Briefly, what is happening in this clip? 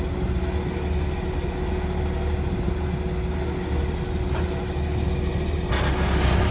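Heavy diesel truck engine, a Mercedes-Benz MBE900, running steadily.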